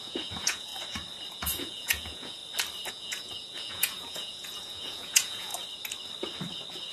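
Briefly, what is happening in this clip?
Close-up eating sounds: irregular wet lip smacks and chewing clicks as food is picked off a plate by hand and eaten. Under them runs a steady high insect chirring.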